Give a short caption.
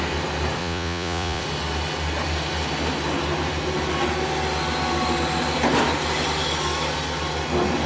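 Caterpillar tracked hydraulic excavator running steadily as it works its boom and bucket, a continuous diesel engine drone with a few sharp knocks.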